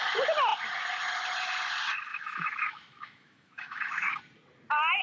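Shark stick vacuum, used handheld, running with its nozzle on a rubber car floor mat and sucking up loose grit. The running sound stops about two seconds in and tails away, with a second brief burst of suction about four seconds in.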